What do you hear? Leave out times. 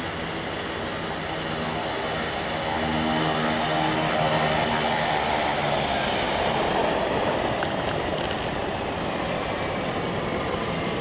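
Air Tractor AT-502XP crop-dusting plane's turboprop engine and propeller running as the plane comes along the strip and taxis up close, growing louder.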